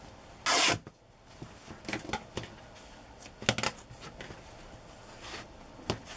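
A length of fabric torn across in one short rip about half a second in, to give it a straight edge, with rustling and light clicks of the cloth being handled around it.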